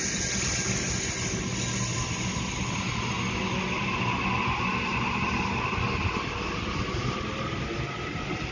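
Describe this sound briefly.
Sydney Trains Waratah double-deck electric train pulling away, its traction motor drives whining in several tones that slide upward as it gathers speed, over the rumble of wheels on rail. The sound fades slowly as it leaves.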